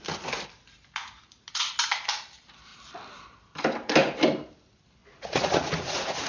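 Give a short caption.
A cardboard shipping box being cut open and unpacked. First come scattered short scrapes and ticks as it is cut open.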